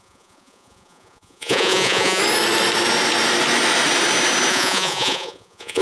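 NutriBullet blender running, its blades churning thick chickpea hummus: a loud high whine starts about one and a half seconds in, holds steady for about three seconds, then winds down and stops. It starts again just before the end, a pulse of blending.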